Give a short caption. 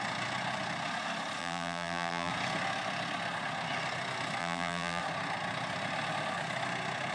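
Kubota tractor's diesel engine running steadily while it works a hydraulic sugarcane grab loader.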